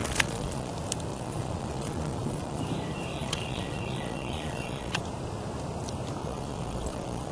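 Outdoor ambience on a rooftop: a steady wind-like rush with a few light clicks, and faint repeated bird chirps about two and a half to three and a half seconds in.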